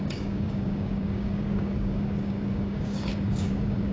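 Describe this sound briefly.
A person eating spicy noodles and meat: short wet mouth clicks and chewing smacks over a steady low hum.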